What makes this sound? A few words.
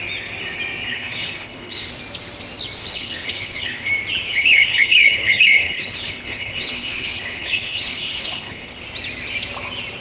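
birds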